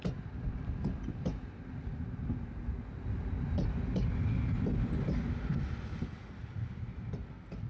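A low rumble that swells to a peak midway and then fades, with scattered knocks and clicks through it. It is heard in a theatre during a wordless stage transition.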